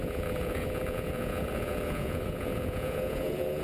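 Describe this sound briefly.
Lambretta GP scooter with a TS1 kit, its single-cylinder two-stroke engine running at road speed. The engine note rises and falls as the throttle and gears change, over a steady low road rumble.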